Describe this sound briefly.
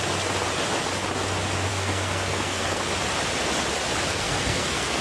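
Hailstorm: hailstones and rain pelting leaves, trees and grass in a loud, steady, dense hiss, with an occasional sharper hit.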